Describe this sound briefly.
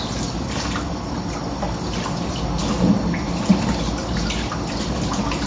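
Kitchen tap running into a basin in the sink while eggs are scrubbed by hand with a sponge under the stream, with small splashes and knocks.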